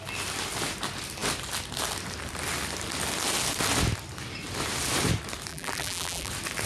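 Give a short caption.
Plastic packaging crinkling and rustling as it is handled: a grey courier bag opened and folded clothes in clear plastic wrapping pulled out. The rustling is irregular, with a few sharp clicks.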